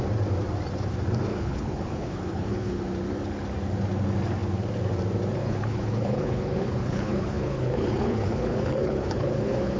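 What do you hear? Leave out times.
ATV engine running as the quad is ridden along a rough dirt trail.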